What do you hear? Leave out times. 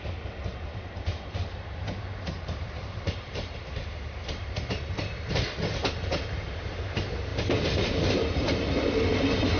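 Siemens Desiro VT642 two-car diesel multiple unit approaching, passing and moving away.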